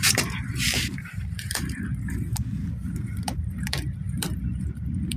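A cat chewing and crunching food, an irregular run of small clicks and crackles. A short high cry begins right at the end.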